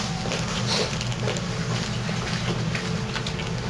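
Low indoor room ambience with a few faint, scattered taps and shuffles.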